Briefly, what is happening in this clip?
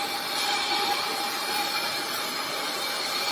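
Handheld gas torch flame burning steadily with a hiss and a few faint steady whistling tones while it heats a steel part for brazing with copper-phosphorus rod.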